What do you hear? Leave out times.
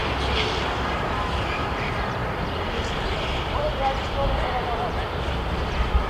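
Outdoor street ambience: a steady low rumble of traffic with faint, indistinct distant voices.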